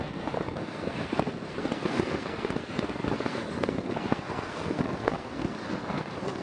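Wind buffeting the microphone of a camera mounted on a moving motorcycle, a steady fluttering rush with the bike's engine and road noise underneath.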